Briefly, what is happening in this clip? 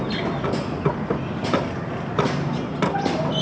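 Several birds calling at once, a busy run of short chirps and quick downward-sliding whistles, with scattered sharp clicks.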